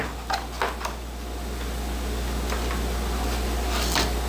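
Sharp plastic clicks and knocks from a Harbor Freight auto-darkening welding helmet being handled and turned over: four in quick succession in the first second, the first the loudest, and one more near the end.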